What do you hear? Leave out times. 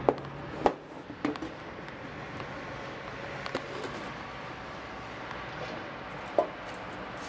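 Steady outdoor background rumble of distant city traffic.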